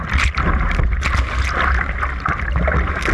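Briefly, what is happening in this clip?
Water rushing and splashing against the bow of a surfski as it is paddled through choppy waves, with many short, sharp splashes from spray and paddle strokes over a constant low rumble of wind on the microphone.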